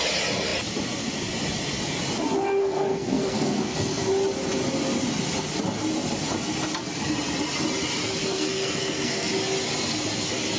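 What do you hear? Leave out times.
Unrebuilt Bulleid Battle of Britain class steam locomotive hissing steam from its cylinder drain cocks as it moves.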